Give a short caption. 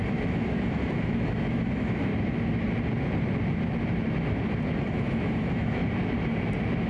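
Steady interior running noise of an E7/W7-series Hokuriku Shinkansen travelling at speed through a tunnel: a constant low rumble with a hiss over it, even in level throughout.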